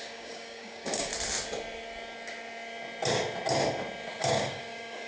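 Steady electrical hum, with a hand rubbing and scraping on a painted plastic bumper: a soft rub about a second in, then three short scrapes between about three and four and a half seconds in, as the fingers work at the cracked lacquer.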